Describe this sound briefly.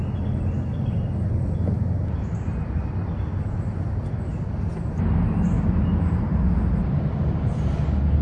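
Outdoor garden ambience: small birds chirping in short repeated notes over a steady low rumble.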